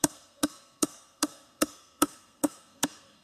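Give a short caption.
Hammer blows driving a nail into a wooden board.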